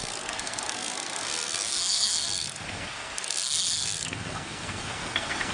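Fishing reel's ratchet buzzing as line is pulled off the spool by a kayak taking the bait out, in two runs about one and a half and three and a half seconds in. Small waves wash on the shore underneath.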